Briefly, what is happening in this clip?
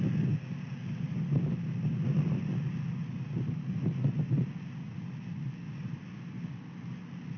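Wind buffeting the outdoor nest camera's microphone.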